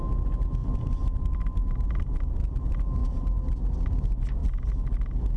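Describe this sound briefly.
Car driving on a paved road, heard from inside the cabin: a steady low rumble of engine and tyres, with a thin steady whine above it.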